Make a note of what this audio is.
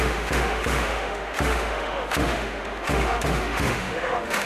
11 setembre 2021 in inde independencia amb bombo de fons
independencia, setembre, de, inde, 11, fons, street, barcelona, bombo, 2021, amb